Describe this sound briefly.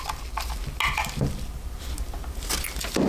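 Screwdriver turning screws in the housing of a 1950s Wahl barber hair clipper while it is handled, giving irregular small metal-on-metal clicks and scrapes, with a steady low hum underneath.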